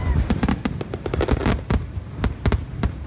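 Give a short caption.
Fireworks display: aerial shells bursting in quick succession, many sharp bangs with patches of crackling between them.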